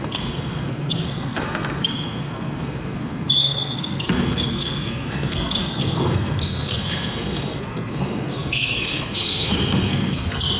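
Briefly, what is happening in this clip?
Basketball game on a wooden gym floor: the ball bouncing and sneakers squeaking on the hardwood, echoing in a large hall.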